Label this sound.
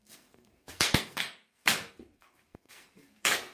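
bubble wrap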